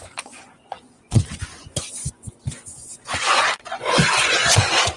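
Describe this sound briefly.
Scattered knocks, clicks and rustling of someone moving about and handling things.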